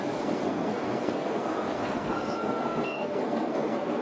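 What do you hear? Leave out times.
Vintage R1/R9-era subway train running through a tunnel, heard from inside the lead car: a loud steady running noise. Scattered short high squeaks come from the hand grab being held.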